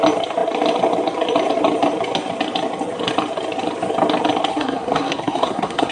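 Several fidget spinners spinning together on a tabletop, their bearings giving a steady whirring rattle with scattered light clicks.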